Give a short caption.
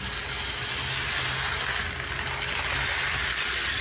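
AHM model of Illinois Central steam locomotive No. 382 running on the layout with its train.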